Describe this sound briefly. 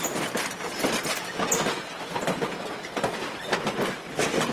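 Steel passenger coaches rolling past, their wheels clicking and clattering over the rail joints.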